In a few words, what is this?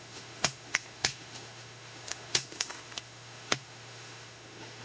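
wood fire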